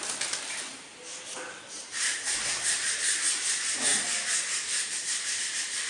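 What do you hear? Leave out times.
Domestic pigeons cooing a few times.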